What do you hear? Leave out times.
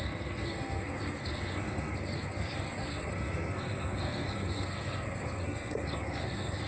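Insects chirping steadily in fast, dense pulses, over a faint low background hum.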